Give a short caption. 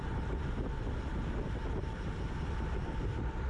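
Wind rushing over the microphone of a camera on a road bike moving at about 20 mph in a pack, mixed with tyre and road noise.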